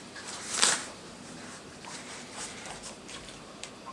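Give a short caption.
Hands handling a cardboard phone box and its trays.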